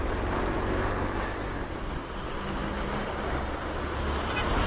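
Motorcycle running steadily while riding in traffic, its engine hum under a constant rush of wind and road noise.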